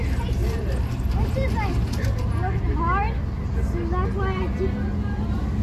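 Indistinct voices in the background over a steady low rumble.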